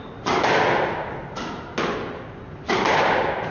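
Squash ball being hit back and forth in a drill: sharp racket-and-wall hits roughly one to one and a half seconds apart, each ringing out in the court's echo.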